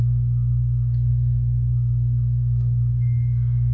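A steady low hum fills a pause in speech, with a single faint click near the end of the third second and a faint thin high tone in the last second.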